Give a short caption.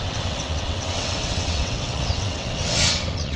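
Outdoor ambience.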